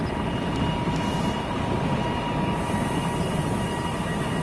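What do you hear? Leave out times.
Train running along the line: a steady low rumble with faint high whines held underneath it.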